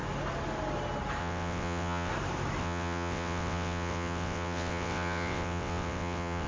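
Fairground din: a steady mix of crowd noise and ride machinery with a low hum, and a few short high-pitched cries gliding in pitch. The sound cuts out for a moment near the end.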